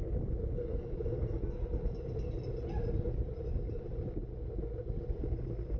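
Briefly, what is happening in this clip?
Wind buffeting a bike-mounted camera's microphone at racing speed, over a steady rumble and hum from a Brompton folding bike's tyres and drivetrain on tarmac, easing briefly a couple of times.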